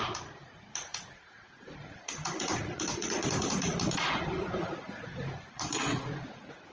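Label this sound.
computer keyboard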